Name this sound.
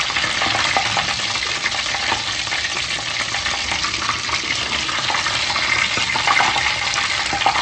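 deep frying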